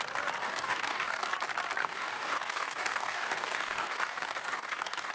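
A large crowd clapping, many hands applauding steadily and loudly throughout.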